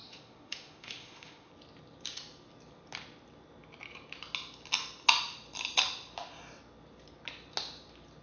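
Cooked Dungeness crab being pulled apart and eaten by hand: shell cracking and snapping, wet squishing of the meat and chewing, as a string of sharp cracks and clicks at irregular intervals, the loudest about five seconds in.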